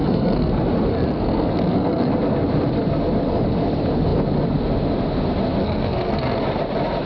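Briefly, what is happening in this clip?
Automatic car wash heard from inside the car: water spray and wash equipment beating on the windshield and body, a loud, steady rush.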